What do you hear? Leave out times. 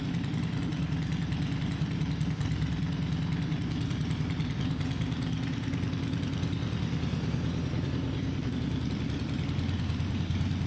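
A 2003 Harley-Davidson Fat Boy's Twin Cam 88B V-twin idling steadily.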